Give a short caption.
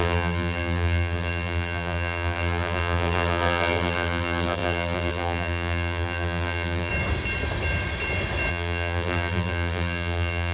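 Covered hopper cars of a potash freight train rolling past: a steady low rumble of steel wheels on the rails.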